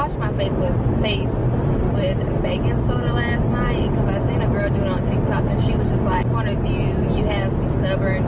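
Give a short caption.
A woman talking inside a moving car, over a steady low drone of road and engine noise in the cabin.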